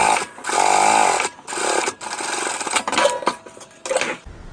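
Industrial sewing machine running in a string of short stop-start runs while topstitching along a fabric edge, then falling quiet about a second before the end.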